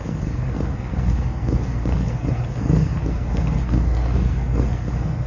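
Calico mother cat purring steadily and low while her kittens nurse.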